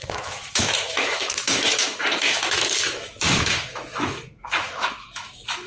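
Plastic membrane sheets of a Dell desktop keyboard rustling and crinkling as they are handled and laid flat in the opened case, with irregular clicks and knocks of plastic; a sharp knock about three and a half seconds in is the loudest.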